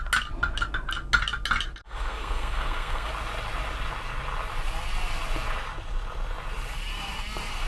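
A metal spoon clinking rapidly against a glass measuring jug while stirring taro powder into hot water. About two seconds in, this gives way to a handheld battery milk frother whirring steadily in the liquid.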